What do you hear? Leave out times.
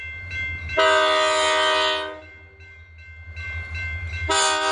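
Railroad grade-crossing bell ringing rapidly.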